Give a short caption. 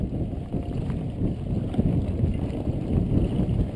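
Mountain bike riding at speed on a dirt trail: a steady low wind rumble on the microphone, with scattered clicks and knocks as the bike rattles over the ground.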